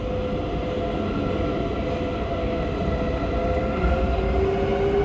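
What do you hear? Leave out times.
Stockholm metro train heard from inside the carriage while running: a steady rumble of wheels on track.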